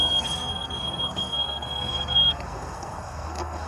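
RC transmitter's low-voltage alarm: a high, steady beep broken by short gaps about twice a second, the sign that the radio's battery is running low. It stops about two and a half seconds in.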